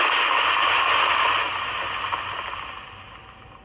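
Hissing, rustling noise from the television programme's soundtrack, recorded off the screen. It holds steady, then fades away over the last two seconds.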